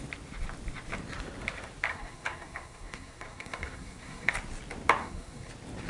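Light, irregular clicks and scrapes of a KST X08H micro wing servo being worked by hand into its plastic servo frame, wiggled back and forth to seat its output on the splined IDS hub. The sharpest click comes about four and a half seconds in.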